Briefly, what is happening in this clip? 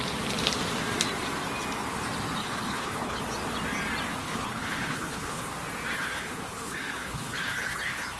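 Birds calling.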